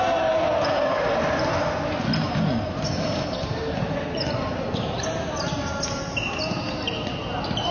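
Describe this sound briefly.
Basketball game sounds: voices of players and onlookers calling out and talking, mixed with a ball bouncing on the hard court and scattered knocks.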